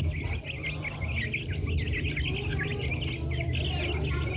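A flock of young chickens peeping constantly as they feed, many short high chirps overlapping, over a low steady rumble.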